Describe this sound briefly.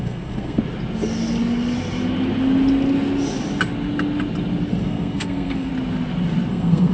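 Inside a moving car: steady road and engine rumble, with a few short knocks.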